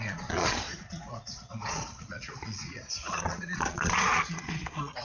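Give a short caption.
A Labrador–pit bull mix dog growling in several bouts while tugging and guarding a chew bone in play as someone tries to take it.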